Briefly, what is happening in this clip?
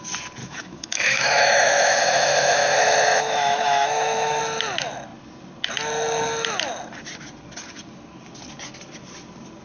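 Philips YS534 electric shaver switched on.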